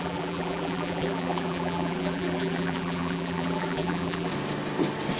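Desktop PC running, its cooling fans giving a steady whirring hum. There is a light knock about five seconds in.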